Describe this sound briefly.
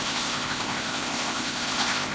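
Homemade belt-driven circular sawmill, its engine running steadily while the large blade rips lengthwise through a teak heartwood log.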